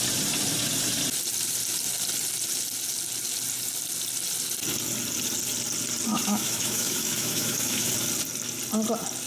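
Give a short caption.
Chicken karaage deep-frying in a pot of oil: a steady sizzle.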